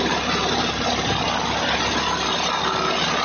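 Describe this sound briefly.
Sewing machine running continuously as it stitches a satin-fill leaf in hand-guided machine embroidery, the needle going up and down rapidly.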